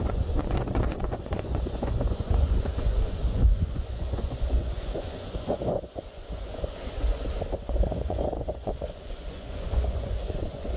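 Category 2 hurricane winds in the storm's inner core, loud and gusting, with wind-driven rain and heavy wind buffeting on the microphone.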